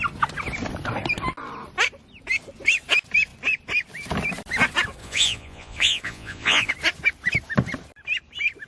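Ducklings and a gosling peeping: many short, high peeps overlapping and repeating as the birds are caught by hand and put into a tub.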